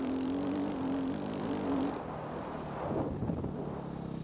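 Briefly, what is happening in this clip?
Dirt bike engine heard from on the bike.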